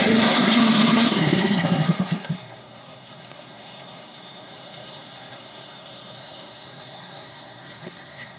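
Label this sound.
moped engine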